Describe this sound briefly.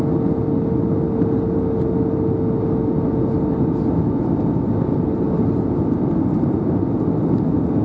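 Steady in-flight cabin noise of an Airbus A320neo in descent, heard at a window seat over the wing: airflow and the Pratt & Whitney PW1100G geared-turbofan engines. A faint steady whine runs through it, with a lower hum that drifts in and out.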